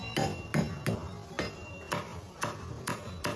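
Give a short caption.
Meat cleaver chopping a sausage into slices on a thick end-grain wooden block.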